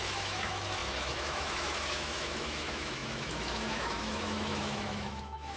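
Goat meat and tomato purée sizzling in a hot frying pan while being stirred with a spatula, during the bhuna stage where the masala is fried down. The sizzle dips briefly near the end.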